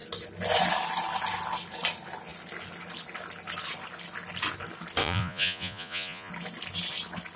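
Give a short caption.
Potatoes simmering in water in a steel pan, a steady bubbling hiss, broken by irregular clinks and knocks of steel kitchenware.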